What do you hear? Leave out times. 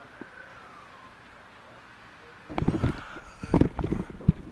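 Handling noise on a phone's microphone.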